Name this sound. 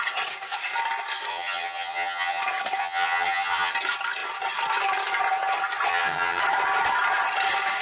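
bottle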